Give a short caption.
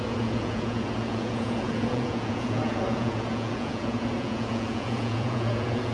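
Steady mechanical hum: a low drone over an even hiss that does not change.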